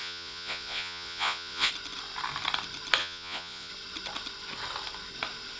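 Children's scissors snipping through brown coloured paper: a run of irregular, crisp snips with paper rustling between them, the loudest about one and a half seconds in.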